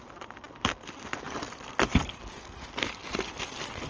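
Clear plastic wrapping being pulled and torn off a packaged inflatable sleeping mat, crinkling, with sharp snaps about a half and one and a half seconds in and denser crackling near the end.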